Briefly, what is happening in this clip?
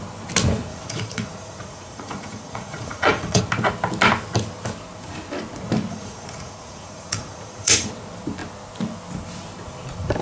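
Plastic K'nex rods and connectors clicking and snapping together as a model is assembled by hand, in irregular bursts of light clicks.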